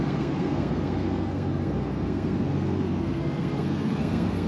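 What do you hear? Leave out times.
Charter fishing boat's engine running steadily underway, a low continuous drone mixed with the rush of water and wind.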